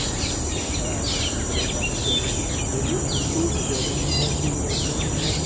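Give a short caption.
Tropical forest ambience: a steady high-pitched insect drone, with many short, falling bird chirps repeating throughout over a low background rumble.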